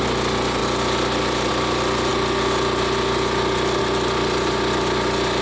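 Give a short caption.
Multi-blade chopper/shredder machine running steadily, a constant loud mechanical drone with a steady hum.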